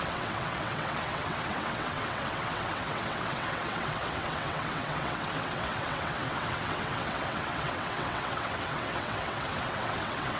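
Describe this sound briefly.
Shallow river running over rocks.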